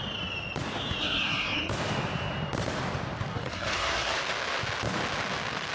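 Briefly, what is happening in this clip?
Daylight fireworks display. It opens with a rapid string of sharp bangs.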